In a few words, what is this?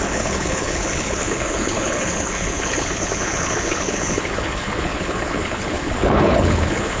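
plastic tank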